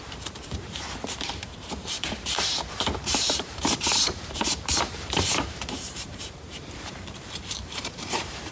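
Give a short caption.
Sheet of paper rustling and crackling in the hands as it is folded and creased into a paper airplane.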